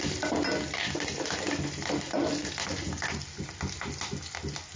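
Hot oil sizzling and crackling in a small metal pan as a tempering of mustard and cumin seeds, crushed garlic and freshly added curry leaves fries, with a spoon stirring it at first. The crackle thins out toward the end.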